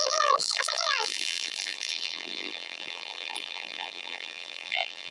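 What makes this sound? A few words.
child laughter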